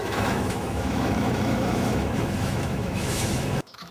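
A vehicle driving, heard from on board: steady, loud engine and road noise that cuts off suddenly near the end.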